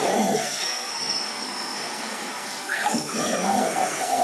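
Canister vacuum cleaner running with a steady high suction whine while a dog holds its mouth over the open end of the wand. The sound dips slightly from about a second in and comes back up about three seconds in.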